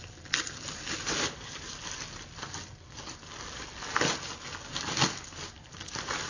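Plastic parcel bag being handled and worked open by hand: irregular crinkling and rustling, with a few sharper crackles.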